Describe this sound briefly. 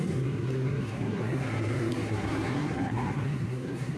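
A steady low rumble, with scattered light crackles of paper and cardboard wrapping being handled.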